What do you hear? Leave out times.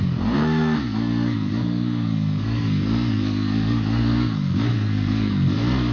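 Yamaha YZ250FX four-stroke single-cylinder dirt bike engine under way on a trail, revving up and down over and over as the throttle is opened and rolled off.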